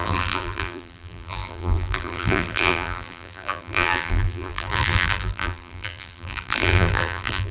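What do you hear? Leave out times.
A bamboo stick held crosswise in a French Bulldog puppy's mouth knocking against both sides of a wooden door frame over and over.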